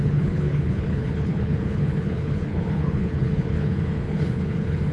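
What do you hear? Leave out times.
Jet airliner cabin noise while taxiing.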